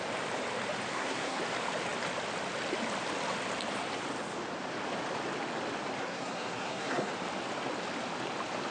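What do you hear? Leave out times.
Steady rush of fast river current running over a rocky riffle.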